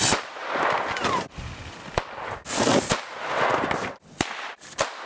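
About six sharp firecracker bangs spread over several seconds, with stretches of hissing noise between them: firecrackers set off in place of rifle shots at the muzzle and as bullet impacts in the snow.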